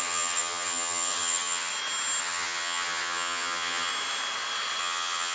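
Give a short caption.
Loud, steady high-pitched whine over a rushing hiss from a machine being run for work nearby.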